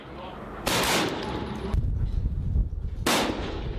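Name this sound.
rifle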